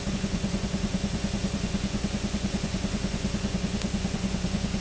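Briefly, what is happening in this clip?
Film projector running: a steady mechanical clatter with a rapid, even pulse over a low hum.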